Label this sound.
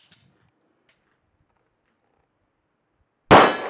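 pistol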